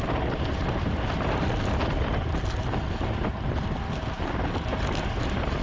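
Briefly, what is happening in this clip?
Steady, loud wind buffeting the microphone of a camera on a bicycle ridden at race speed, with scattered short clicks over it.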